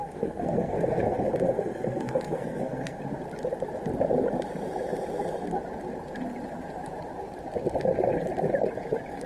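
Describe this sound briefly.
Scuba diver's regulator breathing heard underwater.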